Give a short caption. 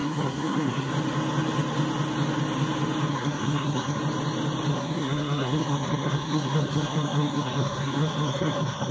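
Several Norfolk Southern diesel locomotives running under power as they pass on a freight train, a steady engine drone.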